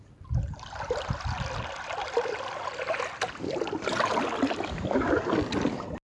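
Water splashing and trickling close by as a kayak paddle dips into the river, a run of small irregular splashes and drips. It stops suddenly near the end.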